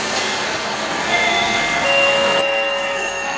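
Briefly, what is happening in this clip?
Cabin noise of a Scania L113CRL bus slowing for a stop.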